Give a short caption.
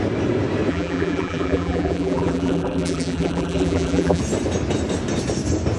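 Loaded steel coil cars of a freight train rolling past at close range: a steady, loud rumble of steel wheels on rail, with scattered clicks from the wheels over the rail joints.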